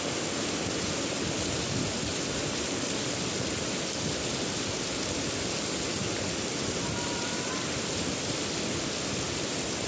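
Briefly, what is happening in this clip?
Heavy rain falling steadily, a dense even hiss.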